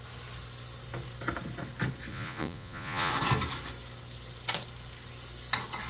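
Small metal baking pan slid into the front slot of a toy Easy Bake oven and pushed home by hand: faint light clicks and scrapes, the loudest scrape about three seconds in.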